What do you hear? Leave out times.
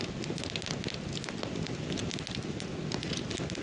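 Small wood campfire of dead branches crackling: many sharp, irregular pops over a steady hiss.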